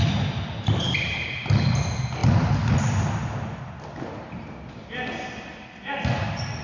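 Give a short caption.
A basketball bouncing and dribbling on a gym court, with short, sharp sneaker squeaks and players' voices echoing in a large hall.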